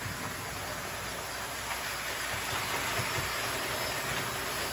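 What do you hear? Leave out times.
Several American Flyer and Lionel model trains running around a layout at once: a steady, even rolling noise of metal wheels on the three-rail metal track and the trains' electric motors.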